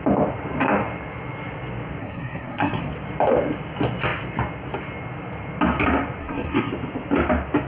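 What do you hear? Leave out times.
A series of short knocks and clinks from kitchen handling: a ceramic jar's lid set back on, a plastic lid pressed onto a steel mixer-grinder jar, and the jar set onto the mixer base.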